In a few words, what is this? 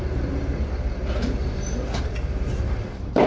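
coconut shell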